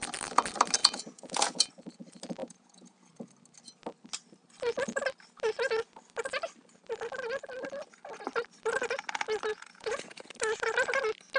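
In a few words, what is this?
ratchet wrench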